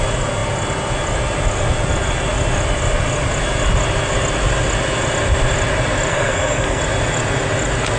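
Twin-section WAG12 electric locomotive standing under the wires with its pantograph up, giving a steady hum with faint tones over a low rumble.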